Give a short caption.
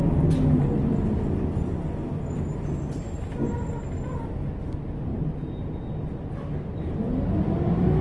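Bus engine and drivetrain heard from inside the passenger cabin.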